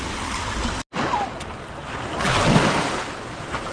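Small river waves washing in on the beach: a steady rush of water that swells twice, about halfway through and again at the end. The sound cuts out completely for a moment about a second in.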